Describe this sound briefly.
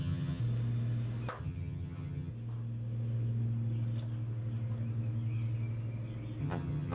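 A steady low hum that swells and fades, with scattered light clicks and knocks from a steel hose reel being handled and lifted up a stepladder.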